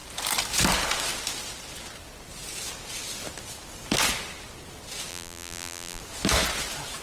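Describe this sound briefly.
Dead wood being broken up: a quick run of four sharp wooden cracks and knocks.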